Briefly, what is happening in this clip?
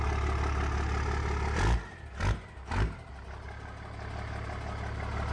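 Cummins 12-valve 5.9 L inline-six diesel in a Ford F-350 running at idle just after start-up, heard from its exhaust.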